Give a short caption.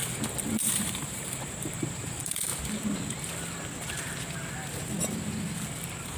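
Wire-mesh fish trap being handled.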